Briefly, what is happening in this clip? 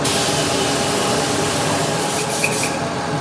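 Aerosol spray paint can hissing in bursts.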